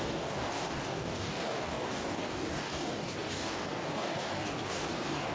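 Steady din of a running food-packaging line: packaging machines, weighers and conveyors working, with frequent light clicking and clatter.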